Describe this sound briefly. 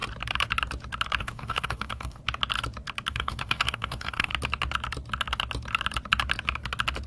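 Fast, continuous typing on an HK Gaming GK61 60% keyboard with Gateron optical yellow switches in a steel plate. A dense stream of keystrokes with a few brief pauses.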